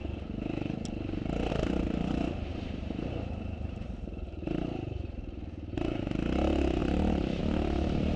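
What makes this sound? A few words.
motorcycle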